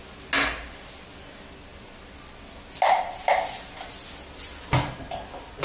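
A spoon and serving dishes clinking and knocking, about five separate short strikes, the loudest about two and a half seconds in; the one about four and a half seconds in is a duller, deeper thump.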